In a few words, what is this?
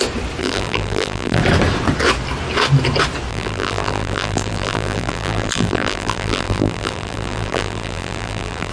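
chewing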